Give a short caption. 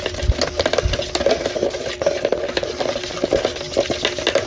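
Polyester laminating resin and MEKP hardener being stirred together in a container: a continuous run of quick, irregular scraping and tapping against the container's sides.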